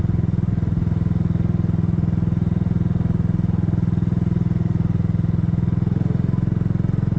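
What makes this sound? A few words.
scooter engine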